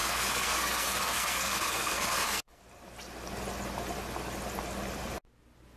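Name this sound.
deep frying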